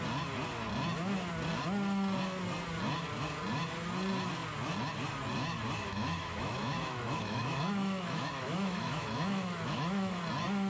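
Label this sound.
kart engine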